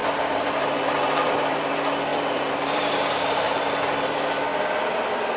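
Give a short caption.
Kubota 75-horsepower tractor's diesel engine running steadily under load, heard from inside the cab while it pulls a rotary implement through the field; its note shifts a little a few times.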